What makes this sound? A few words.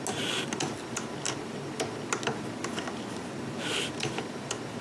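loom hook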